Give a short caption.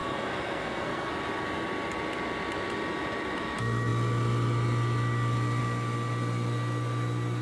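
Kirby Classic III upright vacuum cleaner switched on, its motor spinning up to a steady high-pitched whine.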